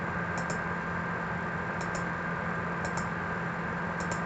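Computer mouse clicking faintly, a quick double tick of button press and release repeated about every second, as pen-tool mask points are placed one by one. Otherwise near silence.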